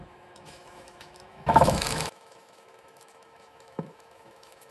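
Soaked tteokbokki rice cakes going into a hot, sesame-oiled frying pan on an induction cooktop: a loud burst of sizzling of about half a second that cuts off suddenly. A single light knock comes near the end, over a faint steady hum.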